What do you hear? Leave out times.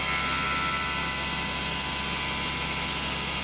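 Table saw running steadily while a curved length of tulipwood (yellow poplar) is fed along the rip fence through the blade.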